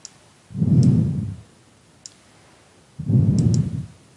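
Computer mouse clicking a few times as the Street View is stepped along the road. Between the clicks there are low, muffled puffs about a second long, coming every two and a half seconds or so.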